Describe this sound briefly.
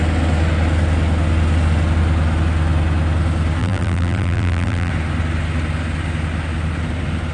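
A compact sidewalk tractor's engine and front-mounted snowblower running as it clears a walkway, a steady low engine hum with a rushing blower noise over it, growing fainter as the machine moves away.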